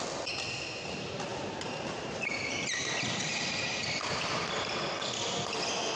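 Badminton rally: a string of sharp racket strikes on the shuttlecock, mixed with high squeaks of players' shoes on the court floor.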